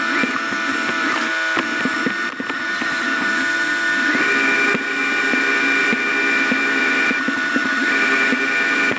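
DeenKee D40 robot vacuum running, heard from on top of the robot: a steady motor whine with a few fixed pitches, some fading out and returning now and then, and small irregular knocks as it drives across the floor.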